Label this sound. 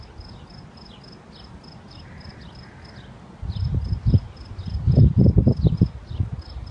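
insect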